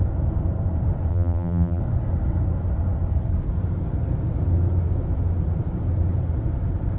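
Steady low rumble of road and engine noise inside the cabin of a 2005 Mercedes-Benz E320 CDI (W211) cruising at highway speed.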